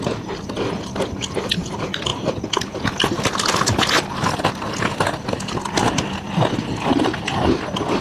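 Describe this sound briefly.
Three people biting and chewing Oreo chocolate sandwich biscuits: irregular crisp crunches and chewing sounds.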